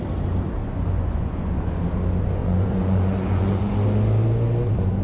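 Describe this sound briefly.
Road traffic on a city street. A vehicle engine's hum climbs steadily in pitch as it accelerates past.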